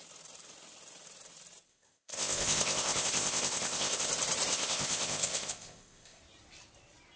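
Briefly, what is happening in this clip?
Black domestic straight-stitch sewing machine stitching a seam in fabric, running in spurts.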